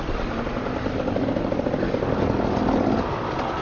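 Kawasaki KLX110 pit bike's small single-cylinder four-stroke engine running as the bike rolls along a dirt track, the engine note firming up about two to three seconds in. Other dirt bikes are running around it.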